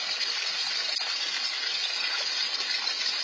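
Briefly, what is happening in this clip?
Small garden pond fountain splashing steadily into the pond: a continuous, even wash of falling water, with a few faint clicks.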